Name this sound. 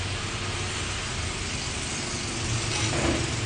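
background noise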